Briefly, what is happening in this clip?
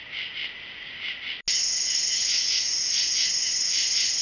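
Night chorus of crickets and other insects.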